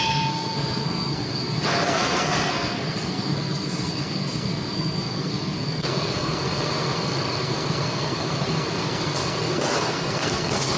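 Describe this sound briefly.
Paper tissue and towel converting machinery running.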